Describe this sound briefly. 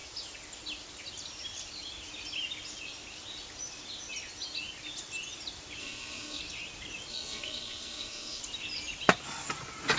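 Small birds chirping and singing over quiet outdoor background noise.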